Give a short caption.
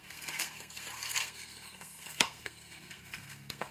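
A plastic bag crinkling and rustling as it is handled and opened, in irregular bursts.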